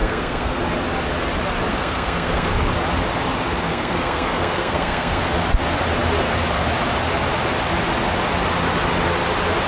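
Steady rushing air noise with a fluctuating low rumble, with one short knock about five and a half seconds in.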